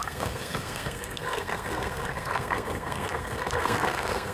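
Spinning reel being cranked steadily, winding in line with a small crucian carp on the hook, with a few faint clicks along the way.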